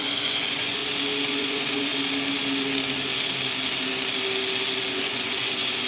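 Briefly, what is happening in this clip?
The small electric motor of a K'nex-built camera dolly running steadily, turning plastic gears that drive a chain to pull the dolly slowly along its track.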